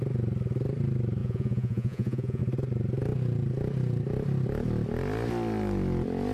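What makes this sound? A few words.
motorcycle exhaust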